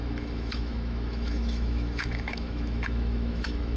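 Handful of short, sharp clicks and taps from a knife with a micarta handle being handled in its moulded Kydex sheath, over a steady low hum. The knife sits tight in the sheath without rattling.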